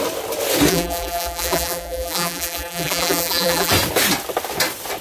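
Metal parts and bolts clinking and knocking as a part is fitted back onto an ATV, with a cluster of clanks about three to four seconds in, some ringing briefly. A pigeon coos faintly in the first couple of seconds.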